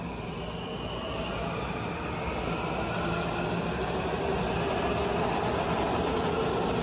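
WMATA Metro train of 6000-series railcars pulling out of an underground station: a steady rolling rumble that grows gradually louder as the train gathers speed past the platform.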